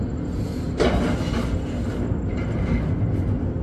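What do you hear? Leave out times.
Kitchen handling noises.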